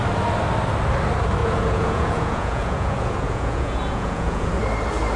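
Steady low rumble and hiss of background noise, with a faint thin high tone joining near the end.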